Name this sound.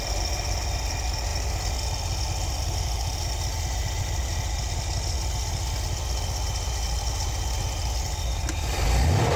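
car engine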